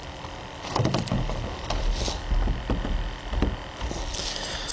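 Water splashing and soft knocks as a live menhaden is caught by hand out of a boat's livewell, over a low wind rumble on the microphone.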